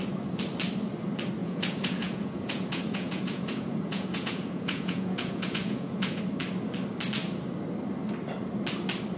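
Chalk writing on a chalkboard: a quick, irregular run of sharp taps and ticks as the chalk strikes and drags across the board, over a steady low room hum.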